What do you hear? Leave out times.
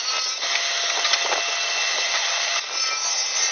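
Combination woodworking machine running steadily while thin wooden strips are fed across its jointer (surface planer) table.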